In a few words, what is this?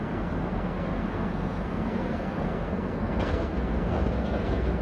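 diesel locomotive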